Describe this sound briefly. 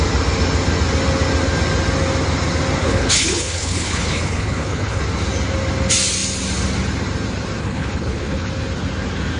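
Amtrak P42DC diesel locomotive's 16-cylinder GE engine running loud and steady close by, with a deep rumble.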